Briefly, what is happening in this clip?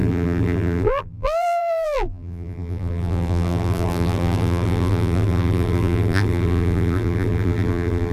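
Motorcycle engine running steadily while the bike is ridden over a rough dirt track.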